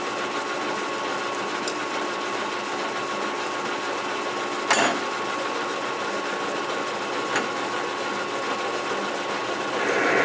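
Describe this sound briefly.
Metal lathe running steadily with a steady hum while a drill bit in the tailstock chuck drills a 3/8-inch hole lengthwise through a metal bar.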